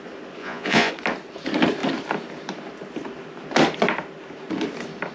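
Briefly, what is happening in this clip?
Hard plastic egg-turner trays of an egg incubator being handled and snapped into their plastic frame, with a series of sharp clicks.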